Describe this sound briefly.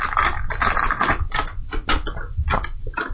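Foil wrapper of a Topps Chrome trading card pack crinkling as it is torn open and the cards are pulled out.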